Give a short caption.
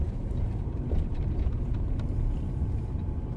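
Steady low rumble of a car driving on an unpaved dirt road, heard from inside the cabin, with a few sharp knocks scattered through.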